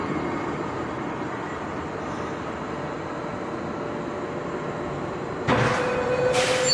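Seoul Subway Line 9 train pulling in slowly alongside the platform, a steady rumble of wheels and motors. Near the end, as it slows to a stop, a sudden louder noise comes in with a steady whine, followed by a short hiss.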